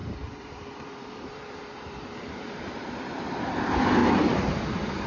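A car passing on the highway: its road noise swells to a peak about four seconds in, then slowly fades.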